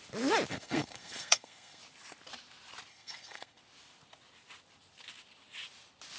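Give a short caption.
Nylon jacket fabric rustling as a down jacket and a hard shell are pulled on.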